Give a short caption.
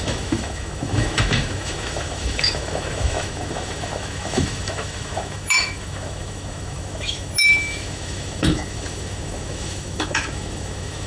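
Glassware clinking and knocking: scattered light clicks.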